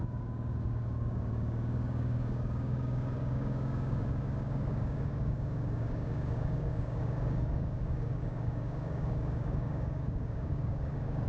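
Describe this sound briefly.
Honda Deauville 650's V-twin engine running steadily under way, heard from the front of the moving motorcycle.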